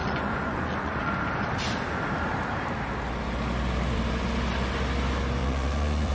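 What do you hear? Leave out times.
Heavy diesel dump trucks running and pulling through street traffic.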